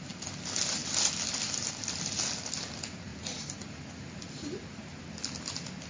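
Foil chip bag crinkling and rustling as a Great Dane roots in it and a child tugs at it. It is loudest about a half to two and a half seconds in, with scattered crackles after that.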